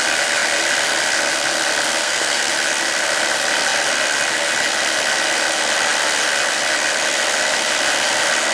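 Two cordless impact drivers, a Milwaukee M18 compact brushless and an M12 Fuel, hammering together at a steady level while driving stainless steel lag screws into treated 6x6 lumber with no pilot holes. The work is a heavy load for both tools, and the M12 slows slightly under it while the M18 keeps its speed.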